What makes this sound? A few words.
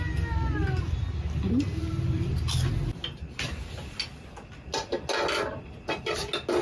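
cat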